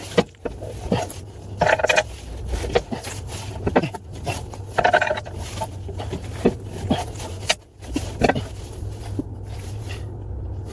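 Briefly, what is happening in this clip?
Scattered metallic clinks and clicks as a ring spanner is fitted and turned on the forcing screw of a ball joint press tool, pressing a seized rear lower ball joint out of its hub carrier, over a steady low hum.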